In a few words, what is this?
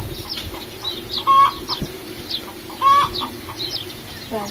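chicken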